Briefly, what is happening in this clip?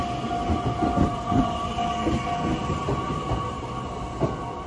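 Nishitetsu 3000 series electric train approaching and pulling into the platform, its wheels clattering over the rail joints and a whine rising as it slows.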